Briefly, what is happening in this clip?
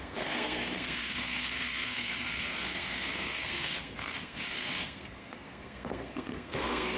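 Power ratchet spinning out small bolts from a generator's front panel.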